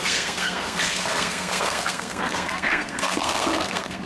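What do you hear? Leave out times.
A bull terrier's claws clicking and scrabbling on a hard tiled floor as it moves about close up, with brief whines from the dog.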